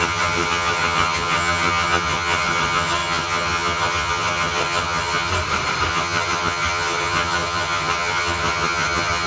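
Electric countertop blender running steadily as it grinds a spice paste. It cuts off suddenly at the very end.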